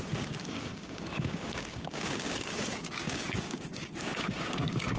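Small irregular clicks, knocks and rustles of hands handling fishing line and tackle, with a few sharp ticks, over soft fabric rustle and light background hiss.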